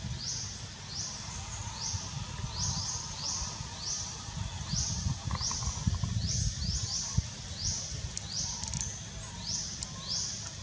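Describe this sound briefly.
Forest ambience.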